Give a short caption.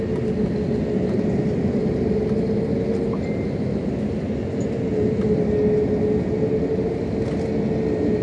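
Jet airliner cabin noise while taxiing, heard from a window seat: a steady low rumble of the engines and rolling with a hum that wavers slightly in pitch.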